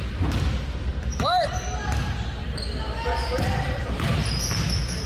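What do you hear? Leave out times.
Basketball dribbled on a hardwood gym floor, echoing in a large gymnasium.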